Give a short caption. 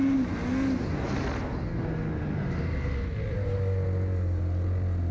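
2020 Lynx Boondocker snowmobile's two-stroke engine held at steady high revs while sidehilling through deep powder.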